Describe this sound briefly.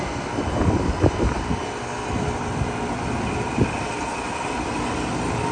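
Outdoor unit of a 2017 Carrier Comfort (25HCE) 3-ton heat pump, with an LG scroll compressor, running in heat mode with a steady mechanical hum. Irregular gusts of wind buffet the microphone over it.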